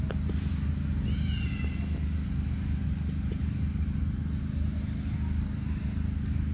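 A monkey gives one short, high-pitched call about half a second in, over a steady low rumble and a few light clicks.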